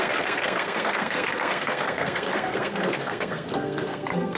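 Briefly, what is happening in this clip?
A small audience applauding, a dense patter of hand claps.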